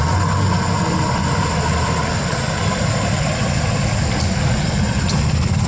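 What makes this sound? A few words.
car engine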